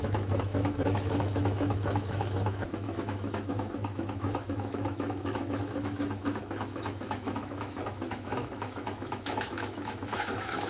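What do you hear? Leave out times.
Meat grinder running with a steady motor hum as colored eggs are crushed by the auger and squeezed wet through the cutting plate.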